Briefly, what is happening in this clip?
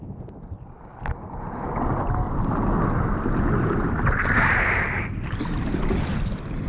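Water rushing and splashing around a surfboard as it catches and rides a breaking river wave, with wind noise on the microphone. The rush cuts out briefly a couple of times.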